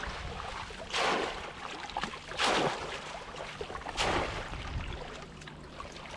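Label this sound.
water splashing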